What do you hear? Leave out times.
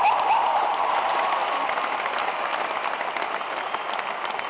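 Audience applauding and cheering.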